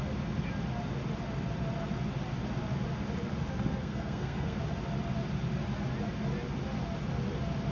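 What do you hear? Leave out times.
Steady low rumble of outdoor background noise, with faint, indistinct voices of players calling across a cricket field.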